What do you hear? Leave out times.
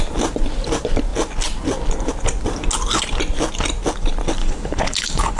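A person biting into and chewing a large round pumpkin biscuit, with many quick crunches and crackles of the crisp baked dough.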